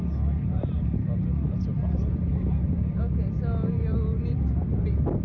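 Two people talking in conversation over a loud, steady low rumble.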